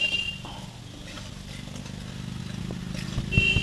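A steady low engine-like hum, like a motorcycle running nearby, grows louder after about two seconds. A few sharp knocks of metal utensils against the wok come near the end.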